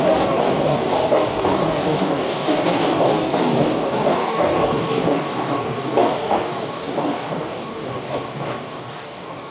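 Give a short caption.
Keihan electric commuter train running out past the platform, its wheels rumbling and clicking over rail joints.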